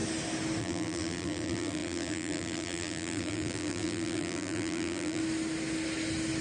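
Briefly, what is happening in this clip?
Jet engine noise from an Airbus A350-900's Rolls-Royce Trent XWB turbofans at takeoff thrust as the airliner lifts off and climbs away: a steady, loud rush of sound with a constant low hum underneath.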